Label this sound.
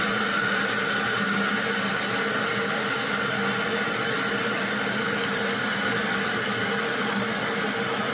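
toilet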